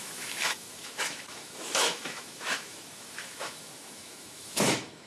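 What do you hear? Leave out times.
Aerosol spray paint hissing onto a canvas in bursts.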